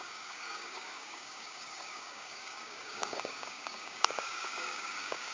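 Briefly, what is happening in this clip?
Schools class steam locomotive 925 Cheltenham hissing steadily as it blows off steam before departure.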